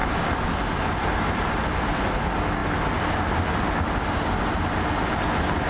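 1968 Chevrolet Camaro Z28's 302 cubic-inch small-block V8 running steadily while cruising, heard from inside the cabin together with tyre and road noise.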